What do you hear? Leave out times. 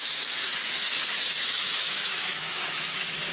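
N-scale model train running on its track: a steady whirring hiss from its small electric motor and wheels.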